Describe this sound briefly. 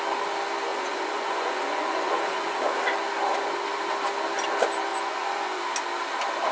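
Long-reach demolition excavator running with a steady droning whine, while its crusher jaws work the top of a concrete building; a few short sharp cracks and clinks of breaking concrete and falling debris.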